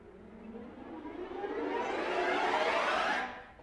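Sampled orchestral strings playing a tremolo riser: the bowed tremolo swells steadily, growing louder and brighter for about three seconds, then cuts away quickly about three and a half seconds in.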